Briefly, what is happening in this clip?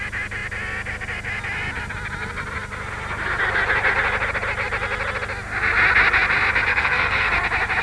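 Emperor penguins calling.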